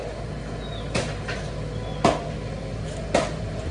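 Meat cleaver chopping fish on a wooden log chopping block: sharp blows about a second apart, the first the loudest, over a steady low hum.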